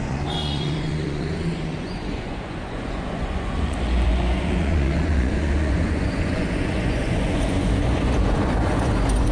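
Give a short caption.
Road traffic: a vehicle passing on the road.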